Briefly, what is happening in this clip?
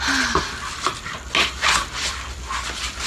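Handling noise from a Graco Pack 'n Play: mesh and fabric rustling, and light plastic clicks and knocks as the bassinet frame is fitted onto the playard's top rails. A few sharp clicks stand out.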